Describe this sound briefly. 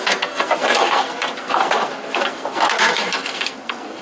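Wiring harness and its plastic bulb sockets scraping and clacking against car-body sheet metal as the harness is pulled out.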